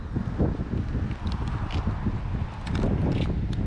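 Wind buffeting the camera microphone outdoors, over footsteps and stroller wheels rolling across asphalt, with scattered light clicks and taps.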